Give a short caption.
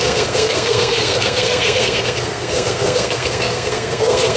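Staedtler HB graphite pencil sketching on paper, faint scratching in runs of quick light strokes with short pauses between them.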